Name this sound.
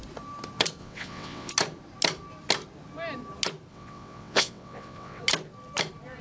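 drumsticks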